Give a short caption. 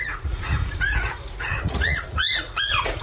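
A litter of newborn puppies crying.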